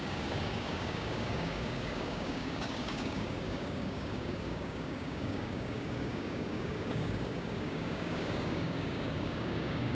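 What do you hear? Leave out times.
Steady road-traffic noise, an even low rumble with no single event standing out.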